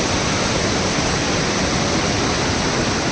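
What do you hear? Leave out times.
A waterfall close by: a loud, steady rush of falling water.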